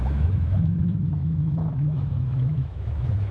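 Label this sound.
ship engine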